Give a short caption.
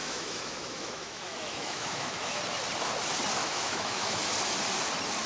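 Steady rush of sea water splashing and wind buffeting the microphone.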